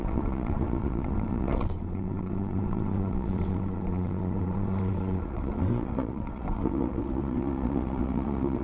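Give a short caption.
Porsche 930 Turbo's air-cooled turbocharged flat-six running at track pace, heard from inside the cabin over steady road noise, its pitch changing in steps several times as the revs rise and fall.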